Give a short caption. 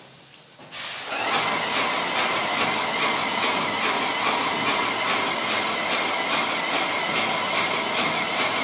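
Graco airless paint sprayer spraying.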